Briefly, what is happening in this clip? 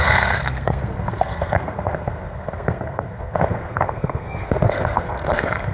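Fireworks going off without pause.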